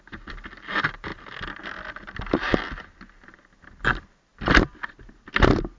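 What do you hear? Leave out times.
Handling noise on a worn action camera: irregular rustling and scraping of clothing against the microphone as the wearer moves.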